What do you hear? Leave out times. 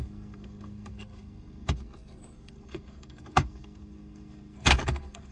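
Scion tC dash trim panel being pulled off by hand: scattered plastic clicks and snaps from its clips.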